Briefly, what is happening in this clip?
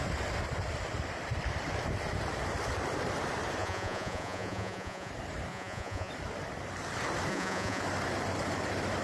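Small Gulf waves lapping and washing up the flat sand of the beach.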